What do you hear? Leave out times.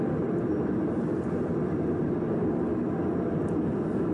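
Steady, unbroken drone of cooling fans running on a laser mould welding machine, with a few faint clicks of cable connectors being handled.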